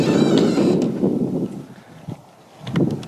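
Old wooden plank door creaking as it swings open on its hinges, a rough wavering creak for about two seconds, followed by a few light knocks near the end.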